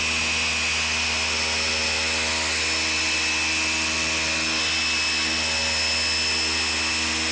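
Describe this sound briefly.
Gear-driven dual-action polisher running steadily with its foam pad pressed hard against plastic. It makes a constant high whine over a low hum, with no pad stalling.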